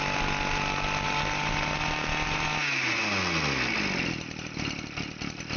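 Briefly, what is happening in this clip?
Kawasaki brush cutter's small two-stroke engine being started: some clatter.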